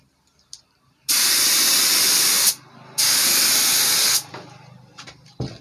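Gravity-feed air spray gun spraying finish in two bursts of hiss, each about a second and a half long, with a brief pause between. A low thump follows near the end.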